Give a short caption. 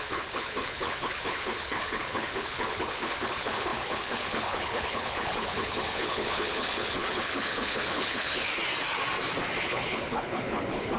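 ČSD class 464.2 4-8-4T steam tank locomotive 464.202 working a train away from a stand.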